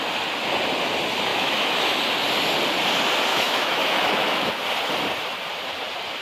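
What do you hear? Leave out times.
Sea surf washing over and around the rocks of a rocky shoreline.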